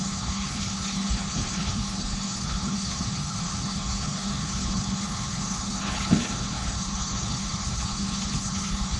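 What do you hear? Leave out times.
Steady electrical mains hum with several fixed tones. Under it, pinking shears cut lightweight aircraft fabric faintly.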